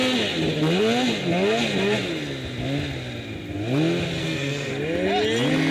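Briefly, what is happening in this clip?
Snowmobile engine heard from on board, revving up and falling back again and again as it pushes through deep powder snow.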